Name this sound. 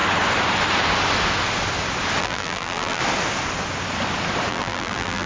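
ocean waves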